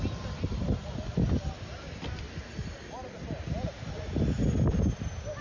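Airliner jet engines winding down: a faint high whine slowly falling in pitch, under wind buffeting the microphone and scattered voices of people on the apron.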